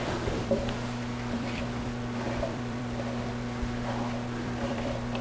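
Light metal clinks and scraping as a steel block and the loose remnant of a disintegrated bolt are handled in a bench vise, over a steady low electrical hum. A sharp, ringing metal knock comes right at the end.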